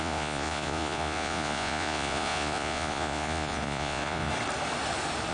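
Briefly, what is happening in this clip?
Motorboat engine running steadily at low speed, with wind noise on the microphone.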